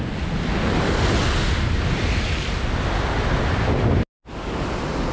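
Ocean waves surging and breaking against a rocky shore, with wind buffeting the microphone as a heavy low rumble. The sound cuts out completely for a split second about four seconds in, then carries on slightly quieter.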